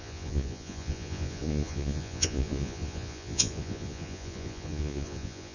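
Low, uneven rumble of a handheld camera's microphone being moved about, with three sharp clicks, the last near the end.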